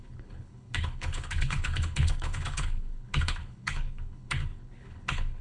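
Typing on a computer keyboard: a quick run of keystrokes about half a second in, then a few separate key presses.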